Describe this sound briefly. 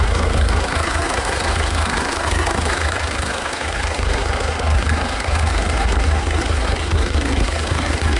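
A 2014 Hyundai Santa Fe's engine idling steadily, heard close up in the open engine bay.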